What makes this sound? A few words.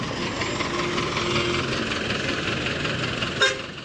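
bus engine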